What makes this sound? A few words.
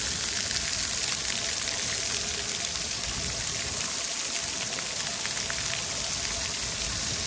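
fountain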